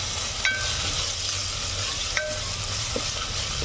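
Chopped onions and ginger-garlic paste sizzling in oil in an aluminium pot as they are fried and stirred with a wooden spoon. The spoon knocks against the pot a few times, with short metallic rings.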